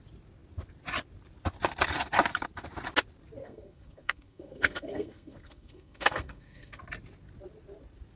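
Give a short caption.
Hands handling painting supplies on a desk: scattered taps, clicks and paper rustles.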